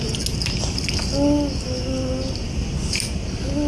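A toddler whimpering and sobbing in short, wavering cries, with a few faint sharp clicks; the loudest is a single click about three seconds in.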